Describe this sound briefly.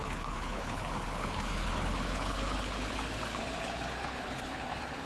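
Outdoor street noise: a steady hiss of road traffic, with a faint rising whine from a passing vehicle and a few light clicks.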